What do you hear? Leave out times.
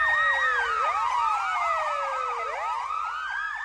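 Several emergency vehicle sirens sounding together.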